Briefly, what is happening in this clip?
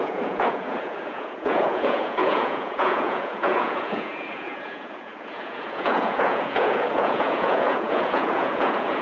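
Car assembly-line din: continuous machinery noise thick with metallic clanks and knocks from bare steel car bodies and equipment.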